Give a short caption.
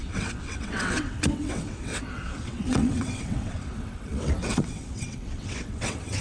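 Large flat hoof knife paring an overgrown donkey hoof, the blade slicing and scraping through the horn. About a dozen sharp cracks at irregular intervals as slivers break away.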